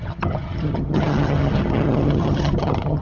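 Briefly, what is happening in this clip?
Wind buffeting the microphone while a snowboard slides and scrapes over snow, with a few short sharp clicks scattered through it.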